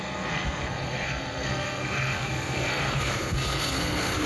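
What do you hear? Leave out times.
Small twin-engine business jet on final approach, its engine whine growing steadily louder as it comes in low.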